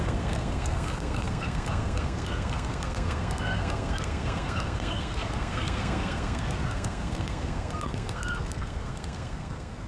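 A flock of geese calling in short, quickly repeated honks over a steady low rumble, with the crackle of a wood fire. Everything fades out near the end.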